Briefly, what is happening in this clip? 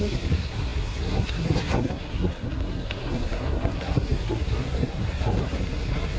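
Wind noise on the bike-mounted camera's microphone with a steady low rumble, and frequent short rattles and knocks as the mountain bike jolts along a bumpy dirt trail.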